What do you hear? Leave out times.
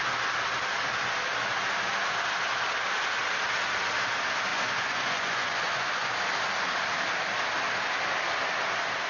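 A steady, even rushing hiss that holds at one level, with no clicks, knocks or rhythm in it.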